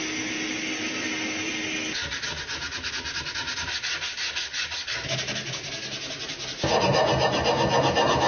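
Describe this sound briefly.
Steady hiss of an abrasive blast gun working on the body of a meat grinder.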